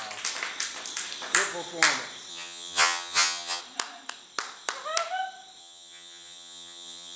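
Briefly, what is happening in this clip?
A small audience applauding with scattered, separate hand claps and a few voices calling out.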